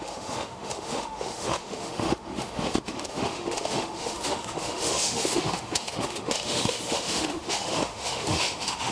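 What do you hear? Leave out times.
Thick freezer frost crunching and crackling as gloved hands scrape it off the walls of a chest freezer and squeeze it into clumps, a dense run of small crisp crackles.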